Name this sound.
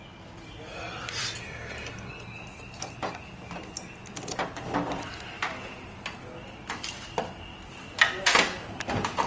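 handling noises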